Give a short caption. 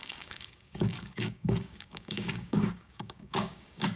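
Slime squeezed and kneaded inside a plastic zip bag.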